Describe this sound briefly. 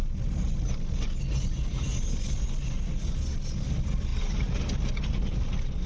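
Steady low rumble of road and engine noise inside a moving car's cabin.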